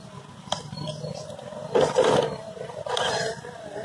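Radio-controlled scale crawler on an RC4WD chassis, its Fusion 1800kv brushless motor and gears whining faintly as it crawls slowly over a rock. A sharp knock about two seconds in is the loudest sound, with a lighter click about a second later.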